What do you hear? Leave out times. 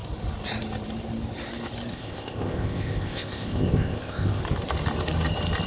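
Kids' 1000 W 48 V electric ATV running on asphalt: a steady low hum from the electric motor and the rumble of its knobby tyres, with a few light clicks and rattles.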